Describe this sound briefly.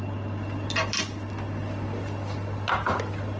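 Small hard clicks of a 3D-printed plastic soldering template and its metal guide pins being handled.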